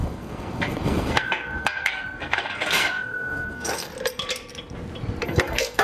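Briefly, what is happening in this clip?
Irregular metal clanks and knocks of hand tools and parts at an air compressor's mounting frame during installation of vibration isolators.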